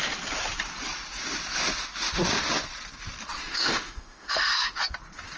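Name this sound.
plastic bag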